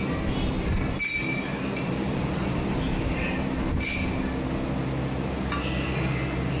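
A metal spoon clinking against glass bowls: two sharp, ringing clinks, about a second in and again near the middle, with a few lighter ticks, over a low steady hum.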